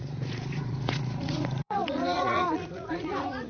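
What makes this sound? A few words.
voices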